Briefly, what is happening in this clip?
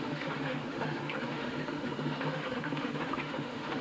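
Razor scraping through lather and hair on a scalp, close up: a steady crackling rasp made of many small ticks, over a low steady hum.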